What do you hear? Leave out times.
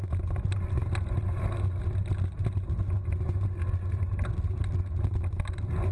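Mountain bike rolling fast along a dirt singletrack, heard through a handlebar-mounted camera: a steady low rumble of wind buffeting and tyre noise, with frequent small knocks and rattles from the trail bumps.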